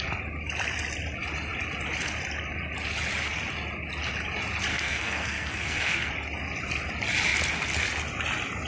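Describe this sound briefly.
Small waves lapping and splashing irregularly against a concrete quay and stony shore, in uneven swells with no steady rhythm.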